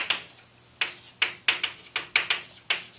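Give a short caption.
Chalk writing on a blackboard: a quick, irregular run of sharp taps and short strokes as letters are written.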